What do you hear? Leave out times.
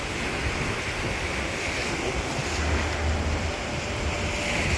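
Rough sea waves breaking and washing.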